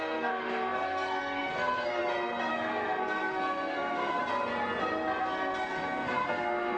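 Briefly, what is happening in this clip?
Church bells change ringing: a ring of bells struck one after another in quick, overlapping rounds.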